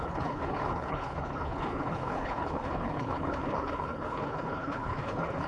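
Climax geared steam locomotive hauling a passenger train: rapid exhaust chuffing over the running noise and clatter of the cars on the rails.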